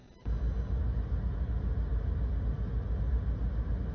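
Car driving, heard from inside the cabin on a phone: a steady low rumble of engine and road noise that cuts in abruptly about half a second in.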